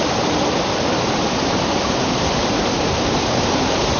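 Steady, even rushing background noise with no distinct events.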